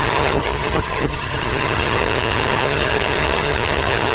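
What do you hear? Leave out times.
Mountain bike coasting fast downhill, with loud, steady wind rush on the camera microphone and the rumble of the tyres and bike over the trail.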